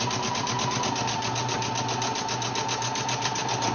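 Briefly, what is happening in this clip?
Domestic electric sewing machine top-stitching layered fabric at a steady speed.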